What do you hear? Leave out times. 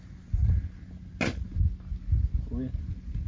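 Pickaxe and mattock blades striking hard, stony dry soil.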